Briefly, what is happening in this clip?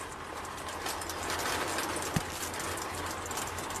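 Small electric motor driving a toy-scale concrete mixer drum, with wet concrete being poured out.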